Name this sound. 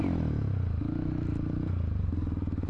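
motorcycle engine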